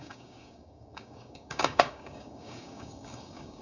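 Small plastic clicks and taps as a Sony Vaio laptop's bottom hard-drive bay cover is pressed back into place. The two sharpest clicks come close together about two seconds in.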